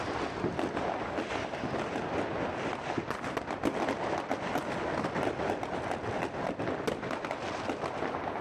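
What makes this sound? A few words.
fireworks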